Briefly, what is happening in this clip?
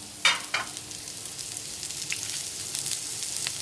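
Vegetables sizzling in a very hot wok.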